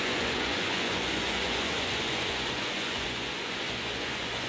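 Anar (flower-pot fountain firework) burning, a steady loud hiss of its jet of sparks that eases slightly toward the end.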